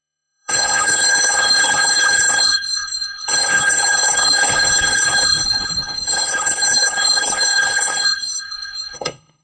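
Telephone ringing three times, each ring about two seconds long, with short gaps between.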